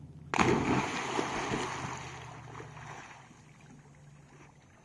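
A dog leaps into a lake and hits the water with a loud splash about half a second in, followed by churning water that fades over the next few seconds as it swims off.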